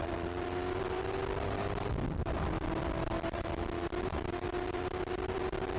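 Katech-built V8 of a C6 Corvette Z06 race car heard from inside the cockpit, pulling hard on track. The engine note climbs, drops briefly about two seconds in, then climbs slowly again.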